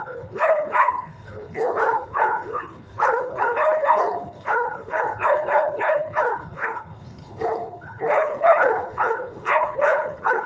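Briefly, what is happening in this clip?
Dogs in a shelter kennel block barking almost without pause, bark after bark in quick runs.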